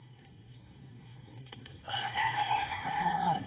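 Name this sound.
rooster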